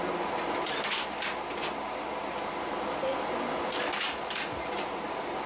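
Slide projector changing slides: two short clusters of mechanical clicks and clunks, about a second in and again about four seconds in, over a steady low hiss.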